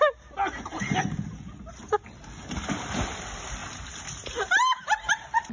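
A heavy splash as a man drops backwards off the rim of an above-ground pool into the water, followed by a few seconds of water sloshing.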